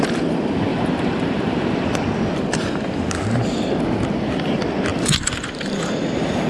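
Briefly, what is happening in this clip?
Shallow mountain stream running over stones.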